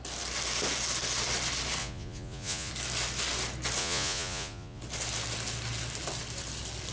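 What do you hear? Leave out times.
Tissue paper crinkling and rustling as it is handled and stuffed into a gift basket, in long stretches broken by a few brief pauses.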